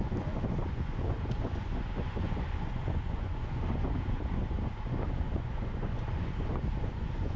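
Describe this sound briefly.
Steady wind rush buffeting the microphone of a racing cyclist's onboard camera at speed, heaviest in the low end.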